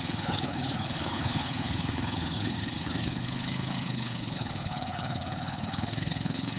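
Motorcycle engine running steadily under load while towing a tractor on a rope, its note shifting a little around the middle.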